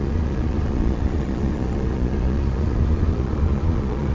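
A car driving along a city street: a steady, low rumble of engine and tyre noise, heard from the moving car.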